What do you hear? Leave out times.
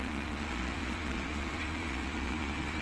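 Heavy diesel engine idling steadily, the low hum of the lowbed truck hauling the excavator.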